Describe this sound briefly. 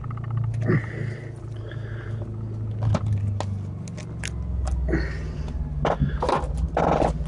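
Trading cards and their packaging being handled: scattered light clicks and taps.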